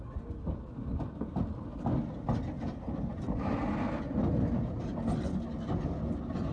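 Loaded flatbed semi-trailer truck driving slowly over a rough dirt road: a low engine rumble with repeated knocks and rattles from the trailer, growing louder toward the end.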